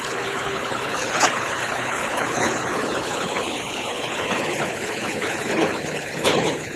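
JCB backhoe loader's diesel engine running steadily as the backhoe arm swings down and digs into stony soil, with a brief sharp knock about one and a half seconds in and another near the end as the bucket strikes the ground.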